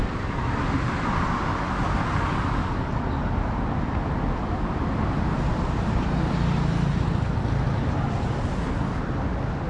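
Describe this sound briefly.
Steady city road traffic: motor vehicles passing, their engines and tyres making a continuous rumble that swells and fades as vehicles go by.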